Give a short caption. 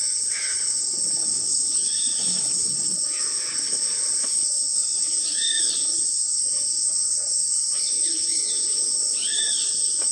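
Steady shrill chorus of rainforest insects.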